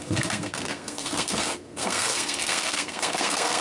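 Rustling and crinkling of food packaging being handled: a cardboard soup carton set down into a cardboard box, then a plastic bag of dried pinto beans picked up. It comes in two stretches with a short lull a little before halfway.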